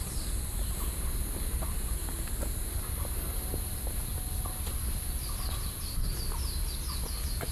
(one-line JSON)
{"title": "Tianmu, Shilin District - Hiking trails", "date": "2012-06-23 08:19:00", "description": "Hiking trails, Sony PCM D50 + Soundman OKM II", "latitude": "25.13", "longitude": "121.53", "altitude": "114", "timezone": "Asia/Taipei"}